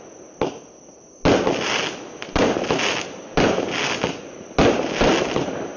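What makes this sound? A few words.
fireworks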